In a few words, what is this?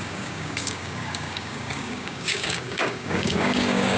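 vehicle engine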